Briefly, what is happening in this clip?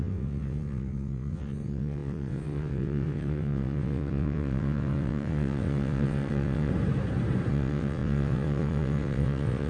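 A thump.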